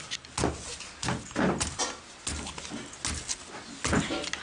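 Stone pestle (varvanta) pounding stiff urad dal papad dough on a grooved stone slab (pata): a run of dull, heavy thuds, roughly one a second, with lighter knocks in between. This is the beating that softens the dough and makes the papad light.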